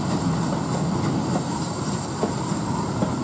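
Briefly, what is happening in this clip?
GWR 64XX class 0-6-0 pannier tank steam locomotive pulling away with its train: a steady beat of exhaust chuffs with hissing steam, and the wagons rattling along behind.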